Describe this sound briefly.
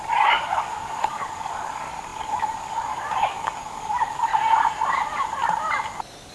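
Rainforest chorus: a steady insect drone with many short chirping calls over it and a few clicks.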